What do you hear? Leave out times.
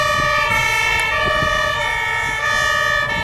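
Several fire engines' two-tone sirens sounding at once, their alternating tones overlapping out of step.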